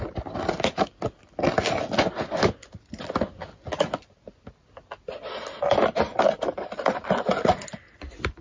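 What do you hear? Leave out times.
Packing tape being picked at and torn off a cardboard mailing box, with crinkling and scraping of cardboard in irregular bursts.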